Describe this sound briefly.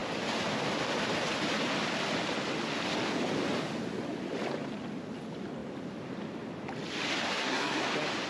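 Ocean surf breaking and washing up a sandy beach in repeated surges.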